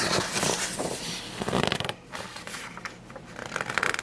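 Paper rustling as the pages of a picture book are turned and handled, coming and going in two main stretches.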